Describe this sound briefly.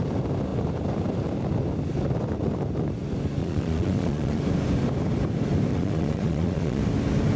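Tow boat engine running at speed over rushing wake water, with wind buffeting the microphone.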